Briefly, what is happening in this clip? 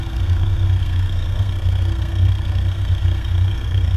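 A car driving slowly, heard from inside the cabin as a steady low rumble of engine and tyres with a faint steady hum.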